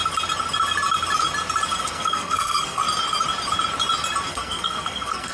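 Bells on a walking flock of sheep clanking continuously, many small strikes overlapping into a steady jangle. It starts abruptly just after the start.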